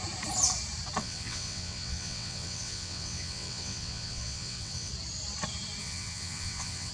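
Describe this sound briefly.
Forest ambience: a steady high insect drone with faint quick pulsing, a low rumble of wind on the microphone, and scattered small clicks.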